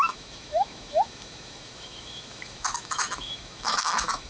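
Short rising animal calls: one right at the start and two fainter ones about a second in. A quiet stretch follows, then two clusters of sharp clicks and rustles, about three seconds in and again about four seconds in, the second the louder.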